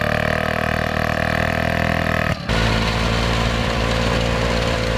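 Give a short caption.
Small engines of vintage walk-behind tillers running steadily while they churn up soil.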